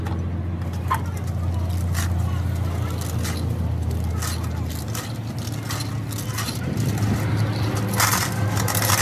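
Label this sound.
bearing rollers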